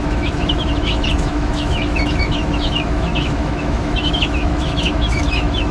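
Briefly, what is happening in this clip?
A flock of young chicks peeping continuously: many short, high-pitched peeps overlapping one another, over a steady low hum.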